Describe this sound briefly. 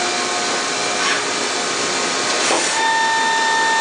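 Kiwa KNH400 horizontal machining center running under power as its rotary pallet table indexes and the table traverses: a steady whir and hiss with several held whines and a few clicks and knocks.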